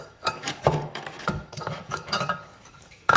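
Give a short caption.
Aluminium cylinder of a small Honda four-stroke engine being rocked and pushed down over the piston and rings by hand, without a ring compressor. Irregular metal clinks and knocks.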